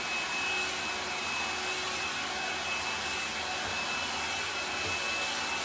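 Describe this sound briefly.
L'ange Le Volume hot-air brush (round-brush blow dryer) running steadily while being drawn through hair: an even blowing hiss with a thin, high, steady whine from its motor.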